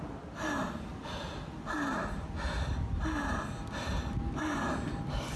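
A runner gasping for breath after an all-out 300 m run, about one heavy, voiced breath every second and a half, each falling slightly in pitch.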